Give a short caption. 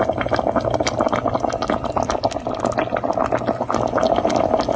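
Pot of fish stew with leafy greens boiling hard: steady bubbling with many small pops.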